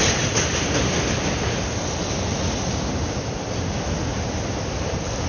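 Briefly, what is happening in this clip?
Train running across a steel truss bridge: a steady rumble and rattle of wheels on the rails.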